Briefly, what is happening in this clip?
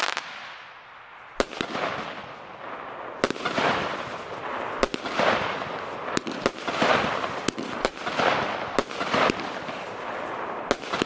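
A 144-shot, 25 mm consumer firework battery (cake) firing shots.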